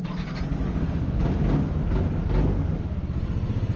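Yamaha NMAX scooter's single-cylinder four-stroke engine being started with the electric starter and then running. It starts now that the blown fuse behind its no-power fault has been replaced.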